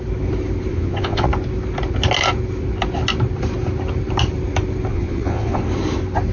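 Lego bricks clicking as they are handled and pressed together: scattered small plastic clicks, the loudest a short rattle of clicks about two and a half seconds in.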